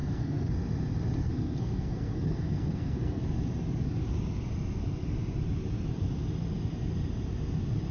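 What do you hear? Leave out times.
Steady low rumble inside the cabin of a four-engined Boeing 747 on final approach with its flaps extended: jet engine and airflow noise heard from a seat beside the wing.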